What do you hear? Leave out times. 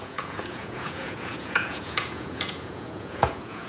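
Yellow duster wiping a whiteboard, a steady rubbing broken by several sharp knocks.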